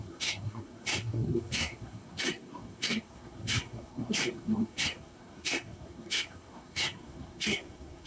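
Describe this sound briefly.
Kapalabhati breathing.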